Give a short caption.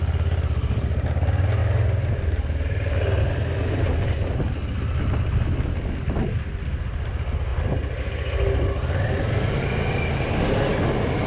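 Kawasaki Versys 650 parallel-twin engine running under load as the bike is ridden off-road, with the revs rising and falling.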